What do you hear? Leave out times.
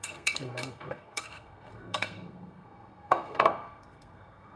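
Metal chopsticks clinking against a stainless steel pot while mixing pork hock in its marinade.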